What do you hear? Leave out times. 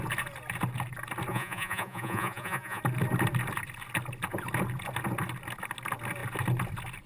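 Water lapping and gurgling against a Nidecker stand-up paddleboard as it is paddled.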